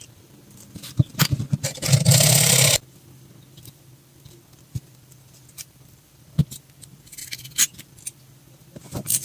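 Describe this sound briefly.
Small metal parts and soda-can lids handled by hand on a work mat: scattered clicks and taps.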